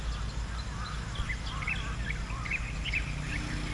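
Crows in a flock overhead, giving many short, scattered calls, over a steady low rumble of wind on the microphone.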